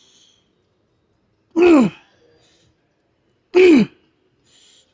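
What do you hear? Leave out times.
A man grunting with effort on each rep of a leg set.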